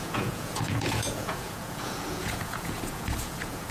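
Soft scattered taps and light knocks of a kitchen knife and pieces of bread dough on a table as the dough is cut and the pieces pulled apart, the strongest about a second in.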